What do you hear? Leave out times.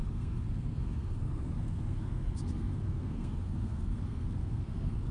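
A moving vehicle's steady low road and engine rumble, heard inside the cabin.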